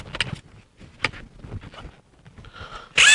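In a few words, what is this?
cordless drill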